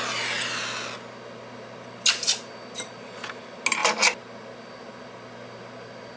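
Jeweller's soldering torch hissing, dying away about half a second in. A few short clicks and scrapes follow, the loudest pair about two and three and a half seconds in.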